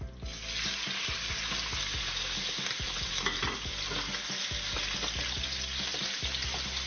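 Raw chicken livers dropped into hot vegetable oil in a non-stick frying pan: a sizzle starts suddenly about half a second in and keeps going steadily, with a few light knocks of a wooden spatula moving the livers.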